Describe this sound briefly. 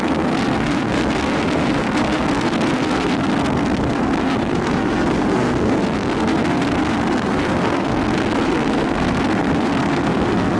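Trail motorcycle engine running steadily at cruising speed, heard up close from the bike itself, mixed with wind rushing over the microphone.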